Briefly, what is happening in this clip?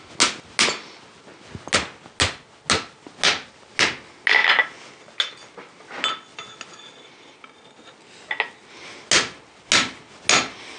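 Hand hammer striking a red-hot 3/8-inch steel strap on the anvil as it is bent into a U-shaped hardy shank.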